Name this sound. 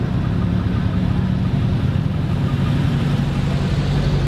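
car engine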